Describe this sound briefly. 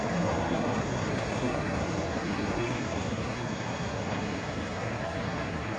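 Steady, even machine rumble with no breaks.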